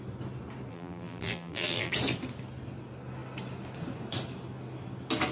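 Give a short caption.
Hard-baked cookies clicking and clattering against a glass serving plate and each other as they are picked up and set down.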